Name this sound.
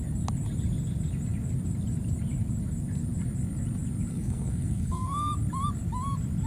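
monkey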